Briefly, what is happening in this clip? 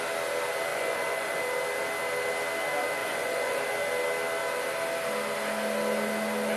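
Matsuura MC-600V vertical machining center running, its table traversing under power: a steady mechanical hum and hiss with several constant whining tones.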